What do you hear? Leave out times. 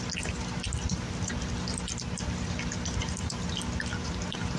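Gray tabby cat eating flaked wet whitefish and tuna from a glass saucer.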